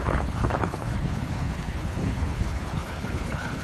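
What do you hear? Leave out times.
Wind buffeting the microphone of a moving vehicle on a road, over the vehicle's low, steady rumble.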